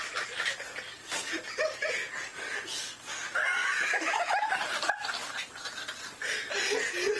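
A group of young men laughing hard and breathlessly, with a few sharp knocks and slaps from roughhousing on a bed.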